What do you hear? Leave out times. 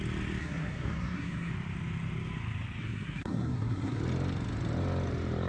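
ATV (quad bike) engine running close by, heard from its own handlebars, its pitch rising and falling several times as the throttle is worked along a bumpy dirt trail.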